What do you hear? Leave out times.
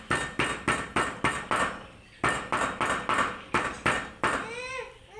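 Cleaver mincing raw pork on a round chopping board.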